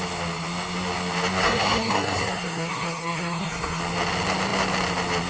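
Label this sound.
quadcopter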